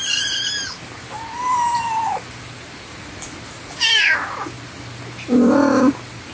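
Oriental cat and kittens meowing: three high, thin mews, the third sliding steeply down in pitch, then a lower, louder meow near the end.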